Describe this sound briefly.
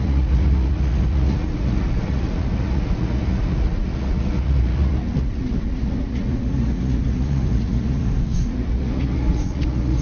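Scania K114 coach's diesel engine running under way, its note stepping up and down several times as it pulls and eases off, over a steady low rumble.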